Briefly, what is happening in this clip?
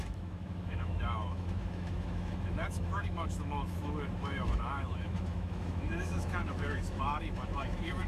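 Plow truck's engine running with a steady low drone inside the cab while the blade pushes snow.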